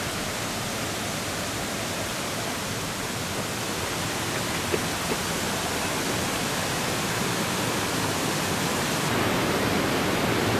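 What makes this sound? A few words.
river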